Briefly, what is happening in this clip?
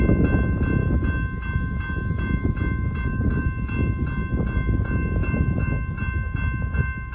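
Railroad crossing bell ringing steadily and rapidly over the low rumble of a BNSF rock train's freight cars rolling past.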